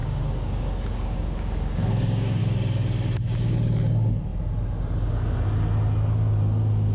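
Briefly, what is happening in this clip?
Semi truck's diesel engine running on the road, heard from inside the cab.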